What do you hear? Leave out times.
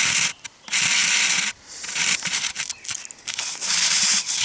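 Irregular bursts of rubbing and scraping right against the microphone, like hands shifting on a handheld camera.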